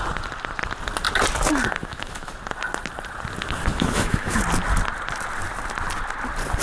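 Twigs and brush crackling and snapping as a long-handled tool is worked through the debris, many sharp irregular clicks over the steady rush of flowing water.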